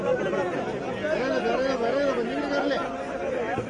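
A crowd of many people talking over one another, with several voices overlapping at once.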